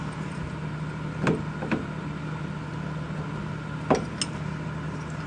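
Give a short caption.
Scattered clicks and knocks of metal parts as an Audi A4 B8 engine mount is handled and pushed into place under the engine.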